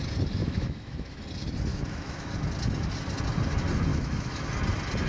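Departing jet airliner's engines at takeoff power: a loud, rough rumble that grows louder through the second half as the plane lifts off and climbs out.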